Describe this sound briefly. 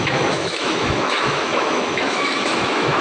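Automatic wire mesh welding machine running, a steady loud mechanical clatter with a repeating knock as it feeds and welds the steel wire grid.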